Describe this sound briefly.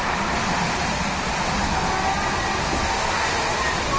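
Passenger railway carriage running at speed, heard from inside: a steady rumble of wheels on the track, with short wavering squeals now and then.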